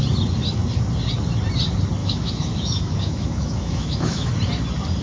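Small birds chirping repeatedly in quick short calls over a steady low rumble.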